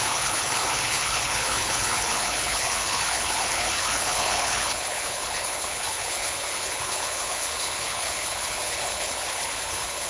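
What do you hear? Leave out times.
Sawmill machinery running steadily.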